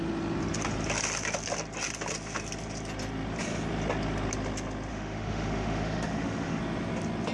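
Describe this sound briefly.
Excavator-mounted hydraulic log splitter forcing its blade through wood rounds over a steady engine drone, the wood cracking and splintering in bursts a couple of times.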